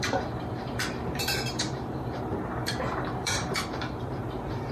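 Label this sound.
cutlery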